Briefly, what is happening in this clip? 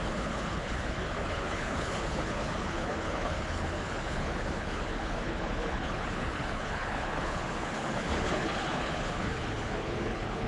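Busy city street ambience: a steady wash of road traffic.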